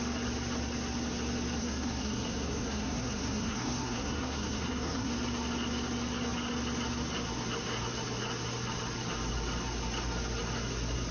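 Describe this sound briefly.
Drill press running at its slowest speed, turning a tap in a slip-collar attachment into a metal plate: a steady motor hum and machine noise.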